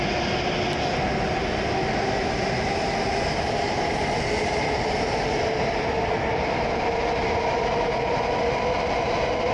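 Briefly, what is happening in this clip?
W7 series Shinkansen train pulling out of the platform and gathering speed. The whine of its traction motors rises slowly in pitch, and the rolling noise grows steadily louder as the cars pass.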